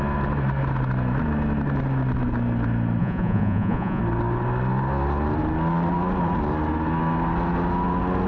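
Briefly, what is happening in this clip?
Middleweight superbike engine heard onboard, revs rising and falling through gear changes.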